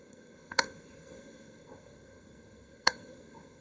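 Three short computer mouse clicks over near-silent room tone, one about a second in and two close together near the end.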